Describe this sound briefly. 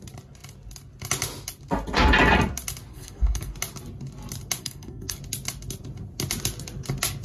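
Irregular light clicks and knocks.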